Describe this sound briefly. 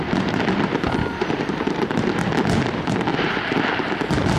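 Fireworks display: a continuous barrage of aerial shells bursting, with many sharp reports overlapping one another and no let-up.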